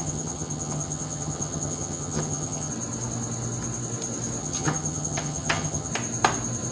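A few short clicks and taps of wires and a screwdriver being handled at a magnetic contactor's terminals, the sharpest about four to six seconds in, over a steady high-pitched whine and a low hum.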